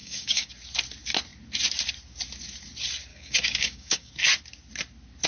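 Foil booster packs crinkling and tapping against each other as they are shuffled by hand and set down, a string of short crinkles and taps.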